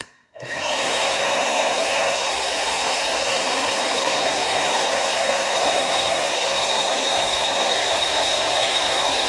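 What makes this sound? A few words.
router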